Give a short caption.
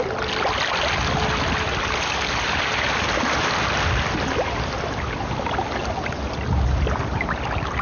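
A stream flowing steadily, with many small splashes and trickles of water.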